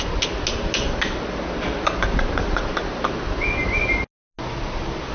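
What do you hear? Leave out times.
Siberian husky puppy claws clicking and tapping on a wooden floor in quick, irregular ticks.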